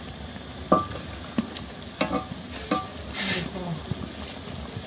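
Crickets chirping in a steady, rapidly pulsing trill, with a few light knocks and a short scrape from a spatula stirring curry in a kadai.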